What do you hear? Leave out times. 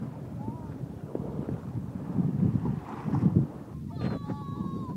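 Uneven wind buffeting the microphone aboard a small boat on the water, rising and falling in gusts, with faint distant voices.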